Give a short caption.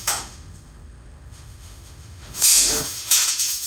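Steel tape measure handled against a steel truck frame: a few sharp clicks and snaps.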